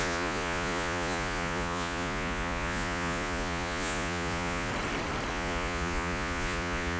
Klein Wall, Löcknitztal, Grünheide, Deutschland - sound of river Löcknitz
sound of the beautiful river Löcknitz, at village Klein Wall, near bridge
(Sony PCM D50, DPA4060)
Klein Wall, Grünheide (Mark), Germany, 11 April 2015